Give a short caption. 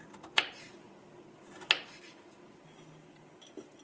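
Kitchen knife cutting through plums on a wooden cutting board: several sharp knocks of the blade against the board, spaced apart with quiet handling between.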